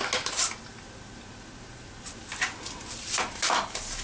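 Tarot cards being shuffled and handled: a few soft flicks in the first second, a quiet stretch, then two louder card flicks near the end.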